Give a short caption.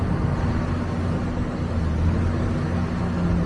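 Excavator's diesel engine running steadily, its note shifting as it works.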